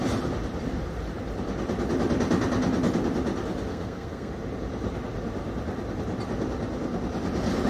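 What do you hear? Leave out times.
Inside a Bombardier MultiLevel coach running through a tunnel.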